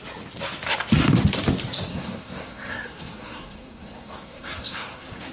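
A dog excited at the word "walk" whining and moving about, with a few loud thumps a little over half a second in.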